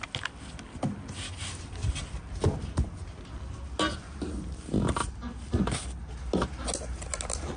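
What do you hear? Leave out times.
Irregular sharp clicks and light knocks of dough and kitchenware being handled on a wooden board.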